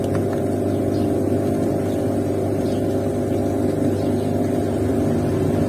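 Zanussi front-loading washing machine running, its motor giving a steady, even hum as the drum turns.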